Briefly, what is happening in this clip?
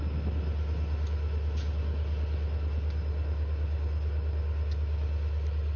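Diesel locomotive engine running steadily at low throttle as the locomotive creeps forward, a deep even drone, with a few faint light clicks.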